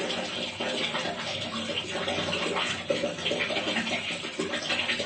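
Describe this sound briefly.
A stream of water pouring into a plastic bucket, a steady splashing and gurgling.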